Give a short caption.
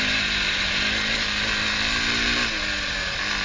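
Husqvarna 701 Enduro's single-cylinder engine riding off-road.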